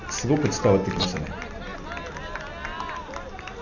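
People shouting and calling out on an outdoor football pitch as a goal is celebrated, over the open-air ambience of the ground. A louder voice comes in the first second or so, then fainter calls.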